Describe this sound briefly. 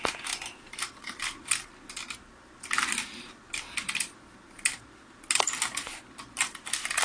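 A cloth towel rubbing over a plastic toy car: faint, irregular scuffs and light clicks, with a few sharper clicks.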